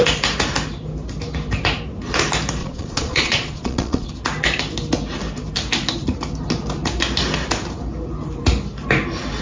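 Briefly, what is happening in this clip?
Palms patting and slapping aftershave splash onto freshly shaved, wet cheeks: quick runs of sharp slaps with short pauses between them.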